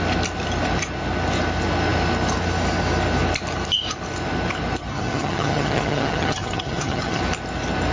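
Close-miked chewing of a mouthful of crunchy taco with tripas: continuous crunching with irregular breaks between bites.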